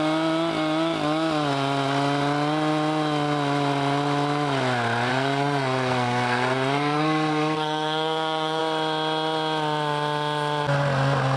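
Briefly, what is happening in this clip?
Two-stroke chainsaw running at high revs, cutting into a large log.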